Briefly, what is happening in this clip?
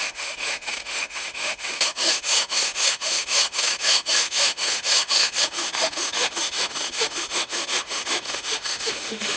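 Two wooden-frame bucksaws sawing through a dense ironwood log in fast, rhythmic push-pull strokes.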